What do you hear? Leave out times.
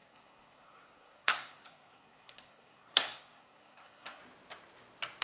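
The plastic screen bezel of an ASUS U31JG laptop being pried off, its clips snapping loose in a series of sharp, irregular clicks, about a dozen in all, some in quick pairs.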